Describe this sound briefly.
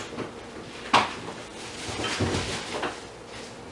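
A series of irregular knocks and bumps, like household doors or cupboards being handled.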